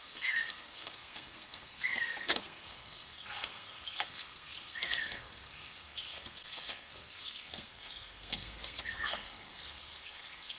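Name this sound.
birds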